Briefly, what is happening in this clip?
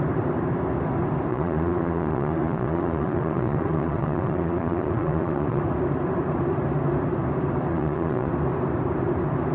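Cabin noise inside a Boeing 737 MAX 8 airliner in descent: the low, even drone of its CFM LEAP-1B turbofan engines blended with the rush of airflow past the fuselage. It stays at one steady level throughout.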